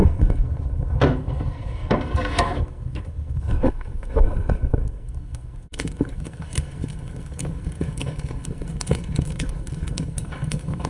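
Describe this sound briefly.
Wood fire crackling.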